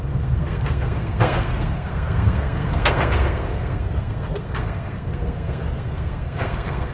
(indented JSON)
{
  "title": "鐵線里, Magong City - Small pier",
  "date": "2014-10-23 12:23:00",
  "description": "Small pier, The distance the sound of house demolition\nZoom H6 + Rode NT4",
  "latitude": "23.53",
  "longitude": "119.60",
  "altitude": "3",
  "timezone": "Asia/Taipei"
}